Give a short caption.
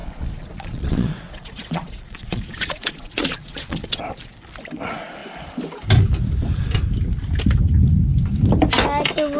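Scattered clicks and knocks of a landing net with a squid in it being handled at a boat's side.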